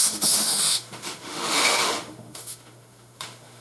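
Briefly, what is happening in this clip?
Sanding the black-painted wood frame of a plate shelf to distress it through to the bare wood: scratchy rubbing strokes in several bursts.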